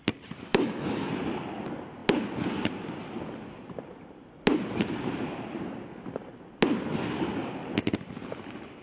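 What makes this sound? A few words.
fireworks cake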